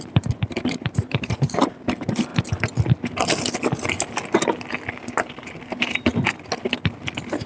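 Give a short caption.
Carrera Hellcat mountain bike rattling and clattering down a rough trail: a dense, irregular run of clicks and knocks from the bike and its tyres on stony ground.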